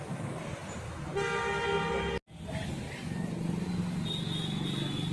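Street traffic noise with a vehicle horn sounding once, for about a second, a little under one and a half seconds in. Just after the horn the sound cuts out for an instant.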